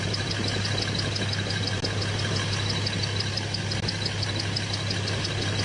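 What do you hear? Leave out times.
A long-tail boat's big exposed stock bus engine running steadily under way, a constant low engine drone with no change in speed.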